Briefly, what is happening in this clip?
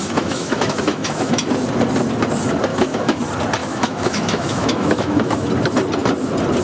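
Miniature 15-inch gauge steam train running, heard from the carriage right behind the locomotive: wheels clattering on the track.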